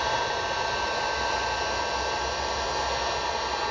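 Electric heat gun blowing steadily, a rush of air with a steady motor whine, heating a solder-seal butt connector so its solder ring melts and its shrink tubing closes over the spliced wires.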